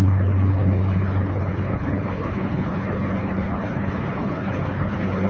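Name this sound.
machine hum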